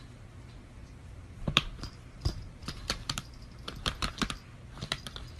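A cat's paws tapping at a laptop's screen and keys: irregular sharp clicks, starting about one and a half seconds in and coming several times a second.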